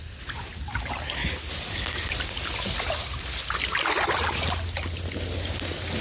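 Water sloshing and splashing with scattered sharp clicks, louder about three and a half seconds in.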